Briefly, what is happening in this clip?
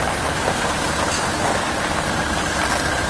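Mustang 2044 skid steer's diesel engine idling steadily.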